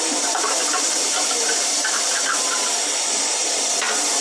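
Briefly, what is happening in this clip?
Water running from a kitchen tap into an emptied can, a steady hiss.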